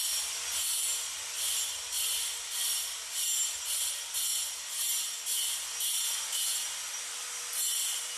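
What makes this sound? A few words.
power tool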